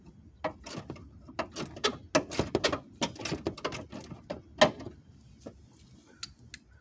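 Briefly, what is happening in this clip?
Irregular plastic clicks and knocks from a car's front bumper cover and its fasteners being worked loose by hand.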